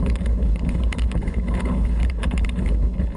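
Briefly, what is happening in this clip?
Wind rumbling on the microphone of a camera riding a mountain bike at speed, over the tyres running on a dirt singletrack and the bike rattling and clicking over bumps. It is loud and steady, with no break.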